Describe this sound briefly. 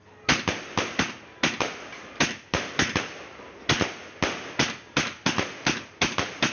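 A 150-shot consumer firework cake, the Leegendary Fireworks Takeshi Castle Pyro Pro, firing.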